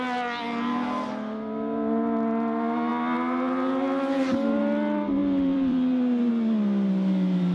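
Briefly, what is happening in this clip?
Sport-bike engines revving through a series of tight corners. The pitch climbs as the bikes accelerate and falls away as they ease off, over several passes, with the sound dipping briefly between them.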